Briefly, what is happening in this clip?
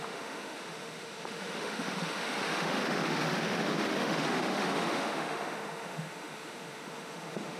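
Sea waves breaking and washing up a shingle beach.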